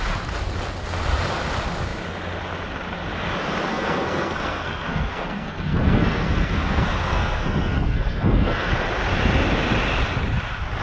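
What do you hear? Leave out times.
Wind rushing and buffeting over an action camera's microphone on a moving skier, with the hiss of skis on groomed snow.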